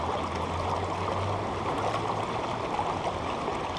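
River current rushing and gurgling steadily past, close to the water's surface.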